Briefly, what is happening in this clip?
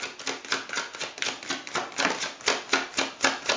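Deck of tarot cards being shuffled by hand.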